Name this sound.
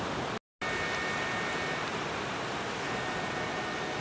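ocean surf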